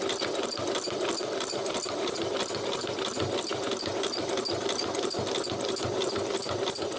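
Domestic sewing machine running steadily for free-motion embroidery with a darning foot, set to zigzag stitch, its needle strokes ticking quickly and evenly over the motor's hum.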